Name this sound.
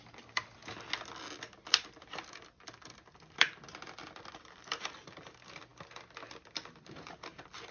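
toy packaging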